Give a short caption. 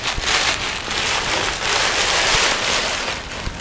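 Thin plastic shopping bags crinkling and rustling as a kitten burrows and wriggles inside them, in irregular spells with short quieter gaps between.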